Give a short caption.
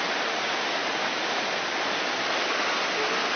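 Steady rushing noise of running water.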